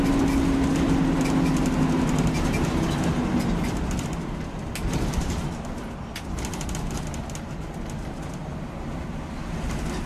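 Intercity bus running at speed, heard from inside the cab: steady engine and road rumble with a hum that fades after the first few seconds, and a few light rattles. The sound drops out abruptly for a moment near the end.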